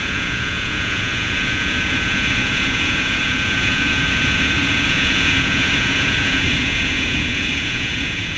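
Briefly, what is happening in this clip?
Yamaha WR125X's single-cylinder four-stroke engine running under way, its pitch rising and falling with the throttle through the bends, over steady wind noise.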